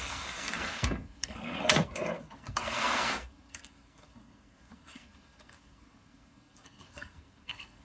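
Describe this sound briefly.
Wooden frame being dragged and turned on a wooden workbench: a series of scraping, rubbing bursts with sharp knocks, mostly in the first three quarters, over a faint steady low hum.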